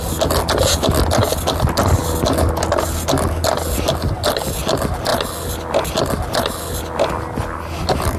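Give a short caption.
Aluminum hydraulic trench shore being pumped out.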